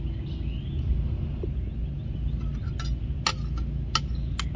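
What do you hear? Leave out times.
A few sharp metallic clinks from a stainless steel cook pot and spoon being handled, in small clusters, over steady outdoor background noise with faint bird calls.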